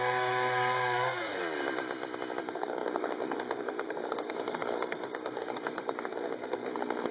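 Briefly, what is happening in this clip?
Jonsered 2091 two-stroke chainsaw, 93 cc, ripping pine lengthwise in a mini mill.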